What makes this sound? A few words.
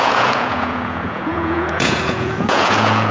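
firework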